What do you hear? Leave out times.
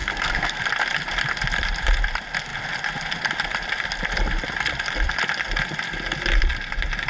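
Underwater ambience picked up by a camera in a waterproof housing hanging in the current. There is a steady hiss with a constant mid-pitched drone, scattered fine clicks, and irregular low thumps as the housing is jostled.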